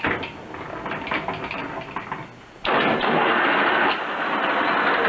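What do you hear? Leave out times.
Old metal lathe cutting steel.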